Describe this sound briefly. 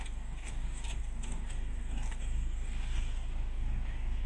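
Inside a vehicle's cab, steady engine and tyre rumble as it drives a rough, rutted dirt track, with occasional knocks and rattles from the bumps.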